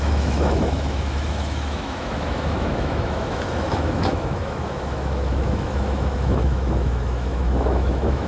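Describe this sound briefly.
Diesel engine of a Caterpillar hydraulic excavator running under load as it dumps soil into a dump truck and digs, its low rumble swelling and easing with the work, with a couple of sharp knocks.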